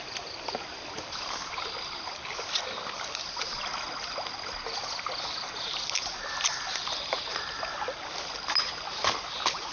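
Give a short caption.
Stone pestle pounding chillies and garlic in a stone mortar.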